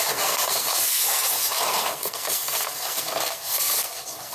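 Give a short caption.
Cardboard being handled and rubbed, rustling and crackling in irregular bursts with small clicks.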